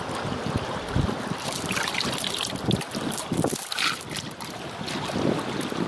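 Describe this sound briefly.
Wind buffeting the microphone over river water, with splashing and dripping as a steel chain rigged with meat bait is lifted out of the water.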